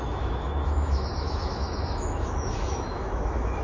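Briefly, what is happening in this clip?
Outdoor background.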